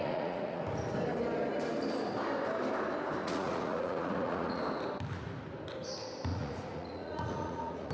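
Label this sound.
gym chatter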